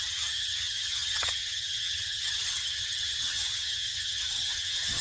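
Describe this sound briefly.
Insects droning steadily in a high, even buzz, with a low rumble underneath and a few faint clicks.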